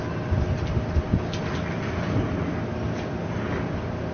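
Aerial fireworks heard from a distance: a steady low rumble, with a few faint pops and crackles about a second and one and a half seconds in.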